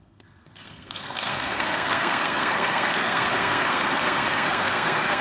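Audience applauding in a concert hall: it begins faintly about half a second in, after a brief hush at the end of the piece, and swells within a second to steady, full applause.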